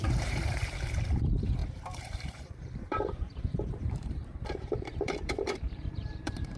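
Water and kitchenware being handled at a water tank: a noisy stretch of sloshing and handling noise at first, then a cluster of sharp clinks and knocks of pots and dishes between about two and a half and five and a half seconds in.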